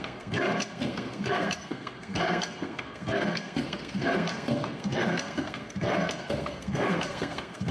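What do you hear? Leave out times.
Ruston stationary engine running, its valve gear and fuel pump clattering in a steady rhythm.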